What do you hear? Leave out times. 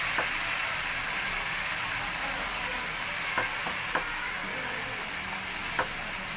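Coconut milk sizzling in a hot frying pan over fried onion and ginger-garlic paste as it is stirred with a silicone spatula. The sizzle slowly dies down.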